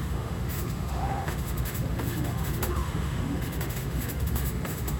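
Pen writing on paper: faint scratching of short strokes, off and on.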